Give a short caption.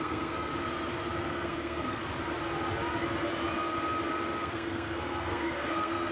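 Rotary bored-piling rig working.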